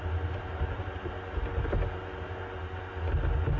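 A few faint clicks of typing on a computer keyboard over a steady low electrical hum of background noise.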